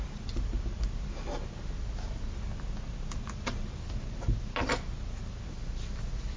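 Scattered light clicks and taps as stamping supplies are handled on a tabletop stamping platform: an ink pad, the card and the platform, with a louder cluster of taps about four and a half seconds in. A low steady room hum sits underneath.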